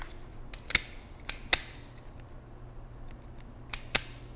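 A pistol being seated in a plastic competition holster and rocked in it to test the fit of the passive lock: a few separate sharp plastic clicks and knocks, the loudest about one and a half seconds in and another near the end.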